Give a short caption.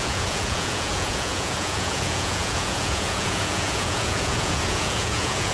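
A steady, loud rushing hiss with no distinct tones or beats.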